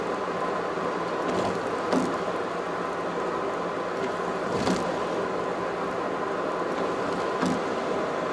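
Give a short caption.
Steady road and tyre noise from a car travelling on an expressway.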